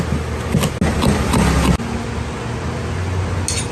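Cleaver blade chopping through vegetables onto a wooden cutting board: about six quick knocks in the first two seconds, then a steady low hum with one light cut near the end.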